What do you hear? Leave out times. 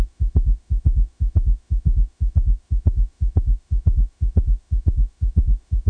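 Rapid heartbeat heard through a stethoscope with a summation gallop: the third and fourth heart sounds merge into one loud extra sound in diastole.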